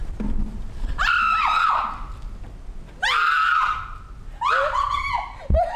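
Young women screaming: four high-pitched wordless screams spread over several seconds.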